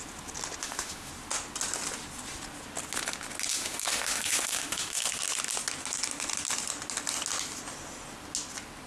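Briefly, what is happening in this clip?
Plastic anti-static parts bag crinkling as small components are taken out of it by hand.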